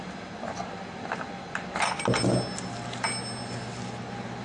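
Light metallic clicks and knocks as a loosened chainsaw centrifugal clutch is taken off the crankshaft by hand. There is a sharp click at the start and a cluster of clinks about two seconds in.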